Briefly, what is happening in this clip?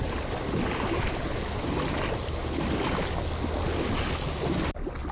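Creek water rushing over rocks in a shallow riffle, a steady hiss of moving water.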